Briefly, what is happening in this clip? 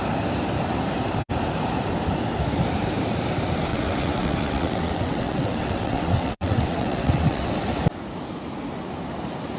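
Muddy floodwater from heavy rain rushing and churning down an eroded channel past a concrete outlet, a steady noise broken by a few brief dropouts, with wind buffeting the microphone.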